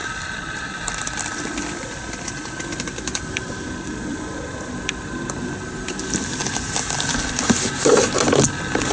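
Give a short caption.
Honda Jade dashboard controls being operated.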